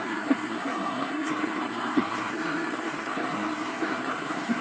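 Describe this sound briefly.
Steady hum and hiss inside a stopped Chevy Tahoe's cabin.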